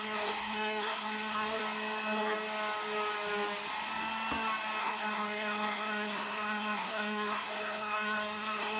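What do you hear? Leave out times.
Corded electric palm sander running steadily while sanding a wooden canvas frame: a constant, even-pitched motor whine over the scratch of the pad on the wood.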